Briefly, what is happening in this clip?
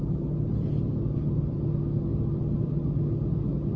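Steady low drone with a constant hum inside the cabin of an Airbus A321, from the airliner's engines running at idle.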